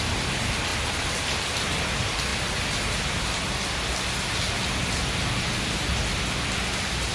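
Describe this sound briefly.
Torrential monsoon rain pouring steadily onto a lawn and paving, a dense, even hiss.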